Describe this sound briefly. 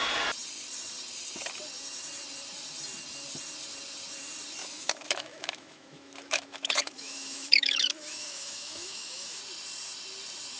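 Electric heat gun switched on: its fan spins up and runs with a steady blowing whine as it heats a PVC foamboard panel to soften it.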